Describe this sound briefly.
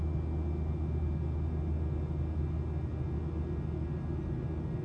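Cabin noise inside a Boeing 737-700 in flight: a steady low drone from its CFM56 turbofan engines and the airflow, with faint steady whining tones above it.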